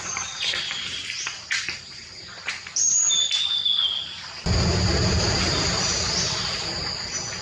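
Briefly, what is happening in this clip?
Forest ambience: insects droning in a steady high pitch, with a few short bird chirps and scattered twig clicks.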